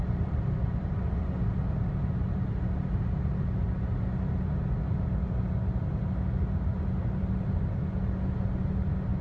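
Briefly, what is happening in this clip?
Daewoo Nexia 1.6-litre four-cylinder engine running hard at a steady pitch during a high-speed run toward 200 km/h, with a constant drone and heavy road noise.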